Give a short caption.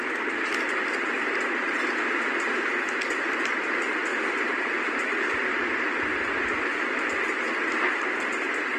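Steady rushing noise, with a few faint light clicks.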